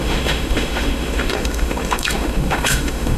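People chewing and biting food close to the microphone: sausage and fried toast that has gone soft under a lid and lost its crunch. A couple of sharp mouth clicks stand out about two and three seconds in.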